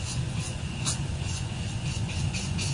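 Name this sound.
paintbrush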